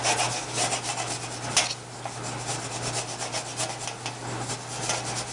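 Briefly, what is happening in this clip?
Wax crayon scribbling back and forth on paper.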